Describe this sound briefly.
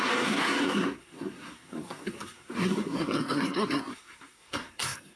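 Steel parts handled on a wooden workbench: a series of scrapes, clinks and knocks as bars, threaded rods and nuts are slid across the wood and fitted together.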